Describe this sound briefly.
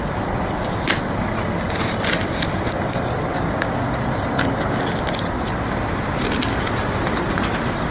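Knife blade cutting and shaving wood at the notch of a hand-drill fireboard, opening up the back of the notch for airflow. It comes through as faint, irregular small clicks and scrapes.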